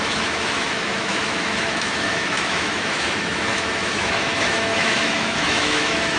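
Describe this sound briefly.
Fully automatic horizontal hydraulic baling press running: a steady mechanical din with a low hum.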